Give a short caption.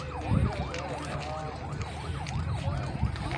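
Emergency vehicle siren on a fast yelp.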